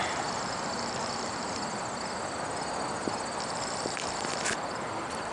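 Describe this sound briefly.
Insects chirping in a steady, evenly pulsing high trill over a constant outdoor hiss.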